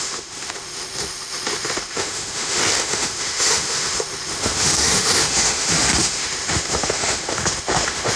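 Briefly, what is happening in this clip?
Plastic trash-bag wrapping being crinkled and torn open by hand, in a string of irregular rustling and crackling bursts.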